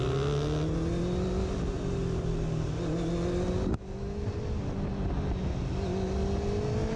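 Honda sport motorcycle's engine running under way and gaining speed. After a brief break about halfway, its pitch climbs steadily. Wind rushes over the microphone throughout.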